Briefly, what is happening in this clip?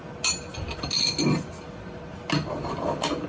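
Irregular clicks, knocks and metallic clinks of aluminium extrusion profiles, screws and an Allen key being handled and fitted onto a 3D printer's metal base.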